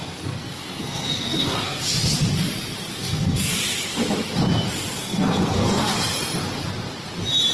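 EPS 3D panel production machine running: irregular bursts of mechanical clatter about once a second, with hissing spells and a few brief high squeals.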